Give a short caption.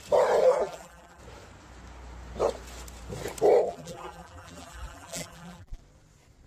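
A dog barking a few times in short, separate barks.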